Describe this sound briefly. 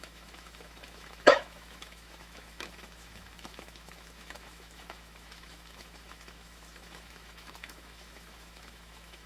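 A hard-shell suitcase being handled.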